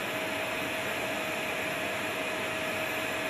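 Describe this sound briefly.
A turbine running steadily: an even, loud rush of air with a constant whine.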